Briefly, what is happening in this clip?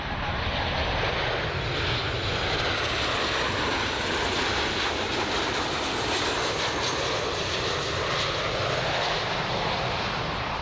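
Boeing 737-800 BBJ2 jet airliner on approach to land, its two CFM56 turbofan engines making a loud, steady rush of jet noise with a faint high whine that rises and falls.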